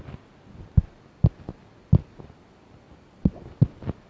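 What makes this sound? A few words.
touchscreen tapping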